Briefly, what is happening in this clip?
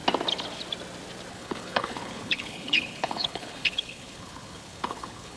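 Tennis rally on a hard court.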